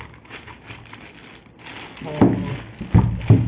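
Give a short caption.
Plastic packaging bag crinkling and rustling as a subwoofer is lifted out of its cardboard box and handled on a wooden table, with several dull knocks.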